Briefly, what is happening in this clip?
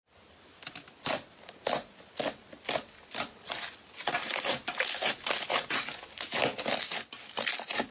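Hands squeezing and squishing a clear jelly-cube slime, giving wet crackling and popping in bursts.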